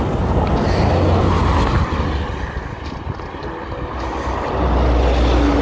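Highway traffic passing close by: a campervan goes by early, then a heavy truck passes near the end, two swells of low rumbling road and engine noise.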